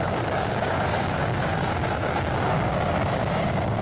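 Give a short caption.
English Electric Lightning's Rolls-Royce Avon turbojets running at high power with reheat lit during a high-speed taxi run: a loud, steady jet roar.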